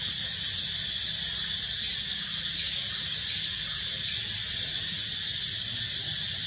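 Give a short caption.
Steady, high-pitched drone of an insect chorus, unbroken and even throughout, with a low rumble underneath.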